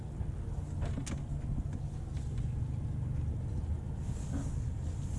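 A sailboat's auxiliary inboard engine running steadily at low revs during a mooring manoeuvre. A couple of brief sharp clicks come about half a second in.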